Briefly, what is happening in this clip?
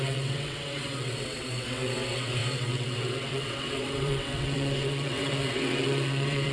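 Quadcopter's electric motors and propellers buzzing steadily as it hovers, the pitch wavering slightly as the motors make small corrections.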